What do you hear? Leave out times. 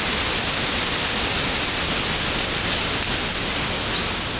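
Steady hiss from a trail camera's microphone.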